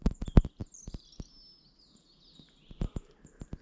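Dry twigs and forest litter crackling close by in a string of sharp, irregular snaps, with birds chirping between about one and two and a half seconds in.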